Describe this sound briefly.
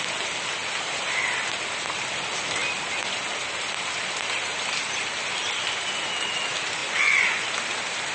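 Steady rain falling on leaves and soil, a continuous hiss with scattered drips. A bird gives short falling calls several times.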